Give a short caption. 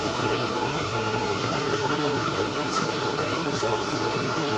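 Siemens/Matra VAL 208 rubber-tyred metro train running through a tunnel: a loud steady rolling noise with a whine of several held tones.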